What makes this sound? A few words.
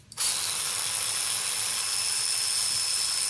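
angle grinder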